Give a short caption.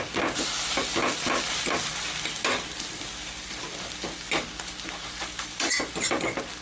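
Eggs frying in a hot pan: steady sizzling with frequent sharp crackles and pops.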